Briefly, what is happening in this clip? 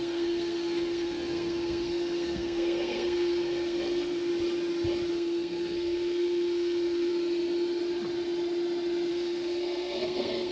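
Portable 12-volt car vacuum cleaner running steadily, picking up bits of debris: a constant, unchanging motor hum under an even rush of suction air.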